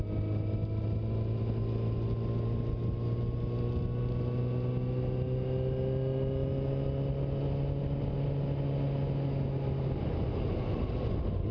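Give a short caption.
Yamaha R6 sportbike's inline-four engine running at cruising speed, its pitch rising and falling slowly with the throttle.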